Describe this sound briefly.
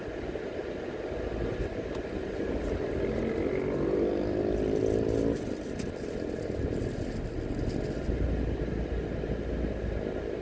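Car engine and road noise heard from inside the cabin as the car slows to a stop.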